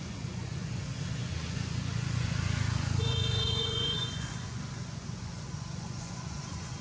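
A steady low rumble swells to a peak partway through and then eases off. At the peak comes a brief steady tone with a high ringing cluster above it, lasting about a second.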